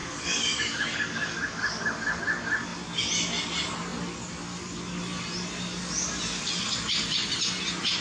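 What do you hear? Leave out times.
Birds chirping.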